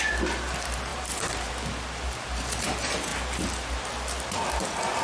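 A utility knife cutting and scraping at the cardboard packing inside a wooden crate, giving irregular scratches and small clicks.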